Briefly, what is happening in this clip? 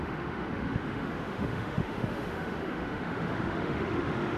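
Airbus A380 on final approach, its four turbofan engines a steady rushing drone that slowly grows louder as the jet comes nearer.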